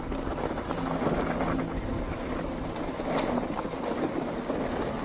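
Wind rushing over the microphone with the rumble and rattle of a mountain bike riding a rough dirt trail.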